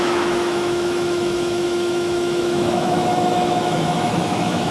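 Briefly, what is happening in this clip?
CNC wood router with an automatic tool changer.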